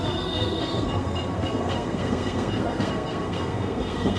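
Electric Kolkata tram running along its street track: a steady rumble of wheels and motor heard from on board. A high tone pulses rapidly, about six times a second, over the rumble, and a brief high squeal rings in the first second.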